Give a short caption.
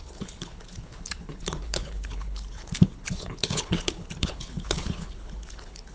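Two people eating ghugni, a soft spiced pea curry, close to a table microphone: chewing and mouth noises, with spoons clicking and scraping against their plates at irregular moments.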